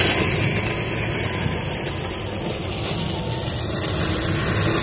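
Traxxas TRX-4 RC crawler driving over dry leaves: a steady rustling crunch of leaves under its tyres.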